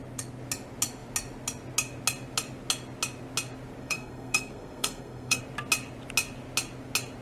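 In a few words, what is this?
metal tapping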